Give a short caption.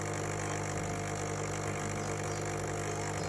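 Rancilio Silvia Pro X espresso machine's vibratory pump running steadily while pulling a shot: an even, loud mechanical hum.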